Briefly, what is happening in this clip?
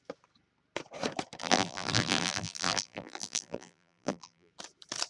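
Foil and plastic trading-card packaging being torn open and crinkled by hand, in three crackly spells.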